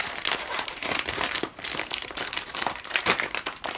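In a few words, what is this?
plastic wrapper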